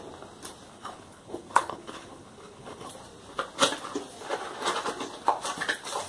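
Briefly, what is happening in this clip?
Hands handling and opening a small cardboard box that holds a power supply: irregular taps, clicks and scrapes of card.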